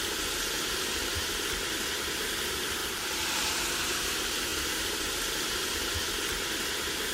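Liquid nitrogen pouring from a stainless steel flask into a glass beaker of fruitcake and boiling off against it, a steady faint hiss.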